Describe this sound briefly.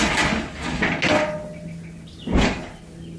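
Irregular knocking, clattering and scraping of hand work on a wall opening where a window air conditioner is being taken out.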